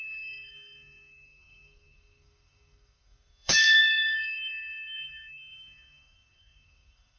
Sound effects > Objects / House appliances
custom sword fencing like rattly hits sounds inspired by heavens feel and demon slayer. utilizing metal silverware spoons and forks with two spoons tied or tapped to a string.